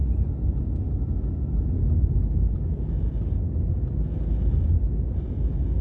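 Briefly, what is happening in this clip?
Steady low rumble of engine and tyre road noise heard from inside a moving car's cabin.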